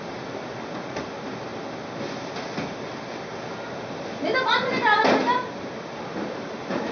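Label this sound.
kitchen sounds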